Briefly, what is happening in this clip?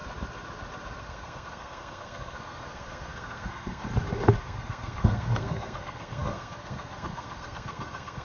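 Walk-behind tractor engine running faintly while it pulls a vibrating potato digger.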